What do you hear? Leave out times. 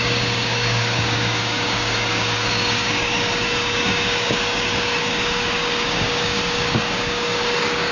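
Spray-extraction vacuum running steadily: a constant motor whine over rushing suction air.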